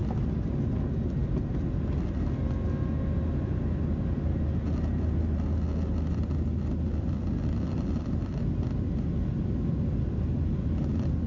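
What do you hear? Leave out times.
Boeing 737 jet engines at takeoff power, heard inside the cabin from a seat over the wing: a loud, steady low rumble as the airliner lifts off and climbs away.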